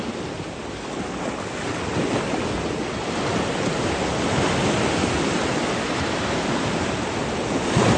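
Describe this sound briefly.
Small waves breaking and washing up a sandy shore in shallow sea: a steady rush of surf that swells louder now and then as each wave breaks.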